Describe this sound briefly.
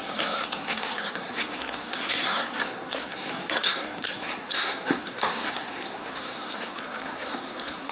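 Metal spoon clinking and scraping irregularly against a stainless steel bowl while rice is scooped up, with chewing between the clinks.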